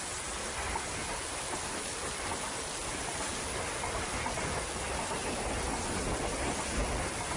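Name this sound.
noise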